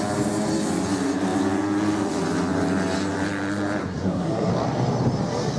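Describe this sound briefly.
Several off-road racing motorcycles running at speed on sand, their engines revving and changing pitch.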